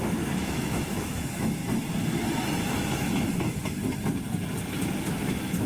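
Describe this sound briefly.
DB Class 146 electric locomotive and its double-deck regional coaches rolling in along the platform, with steady wheel-on-rail noise and clicks as the coaches pass.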